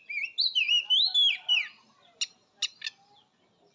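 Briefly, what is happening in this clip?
Oriental magpie-robin (kacer) singing.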